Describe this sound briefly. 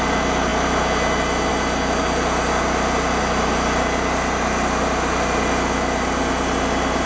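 TimberKing 2000 portable band sawmill running steadily, its blade sawing through a white willow log; the engine and cutting blade keep an even, unbroken sound.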